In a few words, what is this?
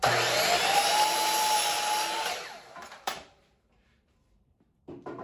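miter saw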